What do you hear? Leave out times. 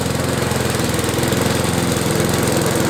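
Petrol walk-behind lawn mower engine running as it cuts long, overgrown grass.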